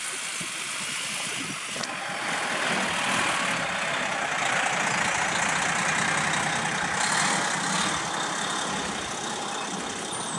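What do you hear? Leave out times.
Heavy truck's diesel engine running as the truck and its trailer move over rough ground.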